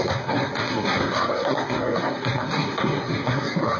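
Several voices calling out in gliding, falling tones over irregular sharp taps that run through the whole stretch.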